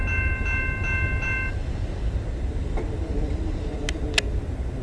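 Railway crossing bell ringing about three times a second, then stopping about one and a half seconds in, over the low rumble of a departing VIA Rail passenger train. Two sharp clicks near the end.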